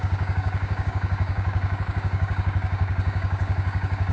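Yamaha Kodiak ATV's single-cylinder four-stroke engine idling steadily, with an even beat of about a dozen pulses a second.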